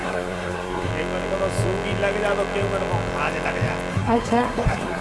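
Loud steady mains hum from the stage PA system, under a man's singing voice and a harmonium. A low pulse repeats about three times a second.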